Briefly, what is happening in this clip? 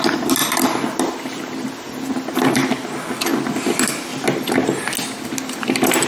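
Small clicks, ticks and scrapes of a screwdriver working a small screw into the plastic rear suspension mount of a model car kit, with the plastic parts knocking and rustling as they are handled, over a faint steady hum.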